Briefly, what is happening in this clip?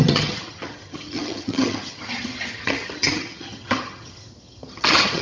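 A puppy playing with a rubber chicken chew toy on a tile floor.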